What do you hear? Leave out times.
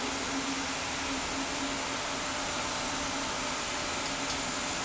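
Ring spinning frames running in a spinning mill: a loud, steady, dense hiss over a constant low hum.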